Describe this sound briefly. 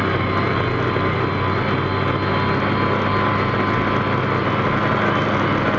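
DJI Phantom quadcopter's four electric motors and propellers whirring steadily, heard up close from a GoPro mounted on the drone.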